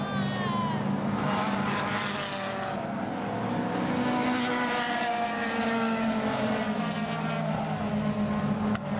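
Several classic Japanese race cars passing one after another at full throttle. Their engines overlap, each pitch climbing and falling as the cars change gear and go by.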